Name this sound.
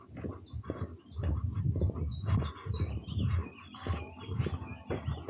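songbird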